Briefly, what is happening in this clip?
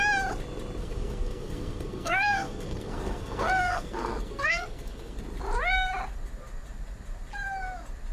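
Domestic cats meowing: about twenty separate meows in a row, mostly short and arching in pitch.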